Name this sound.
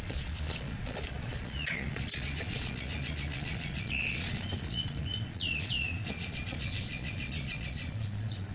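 bird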